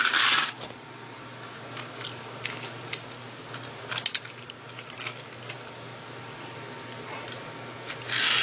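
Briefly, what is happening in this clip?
Battery-powered light-up toy race cars running on a flexible plastic segmented track and over 3D-printed bump ramps: a fast, dense clicking and rattling of small wheels over the plastic track.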